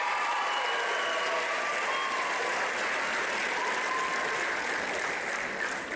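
Audience applauding, with a few voices cheering and whooping in the first seconds; the applause fades right at the end.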